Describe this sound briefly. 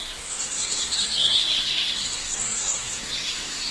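Small birds chirping and twittering faintly, in many short high-pitched calls and quick trills scattered throughout.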